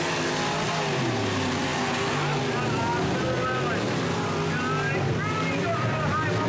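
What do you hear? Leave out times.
A pack of IMCA sport modified dirt-track race cars with V8 engines running laps, the engines repeatedly rising and falling in pitch as the drivers get on and off the throttle through the turns.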